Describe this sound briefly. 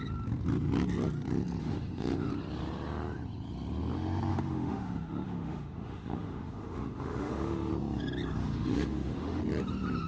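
Harley-Davidson V-twin motorcycle engines revving, their pitch rising and falling over and over as the bikes are ridden through stunts, with some tyre skidding.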